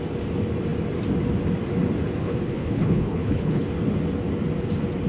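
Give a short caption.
Heavy thunderstorm rain falling steadily, a dense continuous wash with scattered sharp ticks of drops striking a hard surface.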